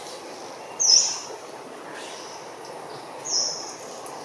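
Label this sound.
bird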